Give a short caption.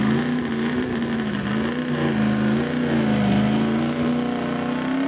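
Mud bog truck engine running hard at high revs as the truck drives through a mud pit, its pitch rising and falling with the throttle.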